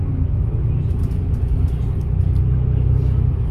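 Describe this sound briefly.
Double-decker bus riding in traffic, heard from inside: a steady low rumble of engine and road, with faint clicks and rattles from the cabin.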